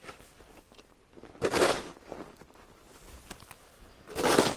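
Plastic snow shovel scraping into snow on a path and throwing it aside, two strokes almost three seconds apart.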